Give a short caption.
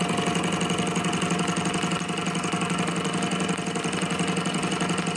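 Small model hot-air Stirling engine running steadily on its burner flame: a fast, even mechanical clatter from its piston, displacer and flywheel linkage.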